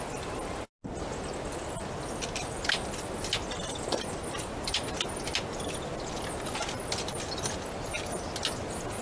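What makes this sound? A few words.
pooper scooper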